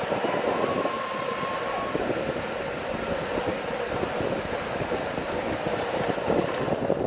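Rushing water and a rider's body sliding at speed down the inside of an enclosed water-slide tube, a steady rumbling rush with dense crackle.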